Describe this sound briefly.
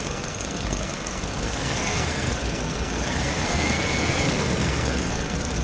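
RC excavator running, with a steady engine-like drone. Its electric motors whine over it, rising and falling in pitch several times as the machine drives and moves its arm.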